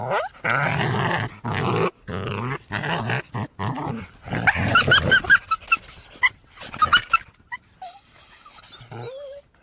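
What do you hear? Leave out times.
Coyote vocalizing: a long run of short, choppy calls that builds in loudness.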